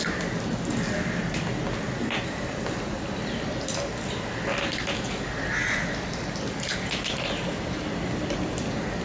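A person eating fish curry and rice by hand: chewing, with irregular small wet clicks from the mouth and fingers working the food on a steel plate.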